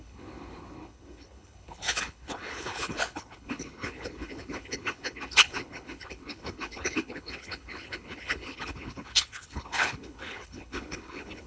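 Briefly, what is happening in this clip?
Close-miked eating: wet chewing and lip smacks with heavy breathing through the nose, as a man bites into and chews a soft, cream-topped treat.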